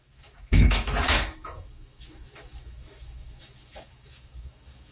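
A door being unlatched and pulled open, with a short clatter of knocks about a second in, then faint footsteps walking away.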